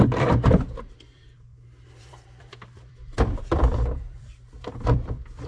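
Screwdrivers and plastic cab trim being handled in a tractor cab: clattering and scraping for the first second, then more knocks and scrapes around the middle and twice near the end, over a low steady hum.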